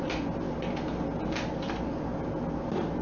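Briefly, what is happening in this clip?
Light clicks of spice jars and a measuring spoon being handled.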